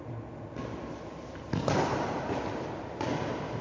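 Badminton rackets striking a shuttlecock in a rally, three sharp hits about a second or more apart, the first lighter and the later two louder, each echoing in a large hall.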